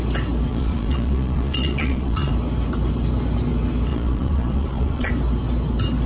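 A metal fork clinking and scraping against glass serving bowls and a plate while eating, in faint scattered clicks, several close together about one and a half seconds in and a few more later.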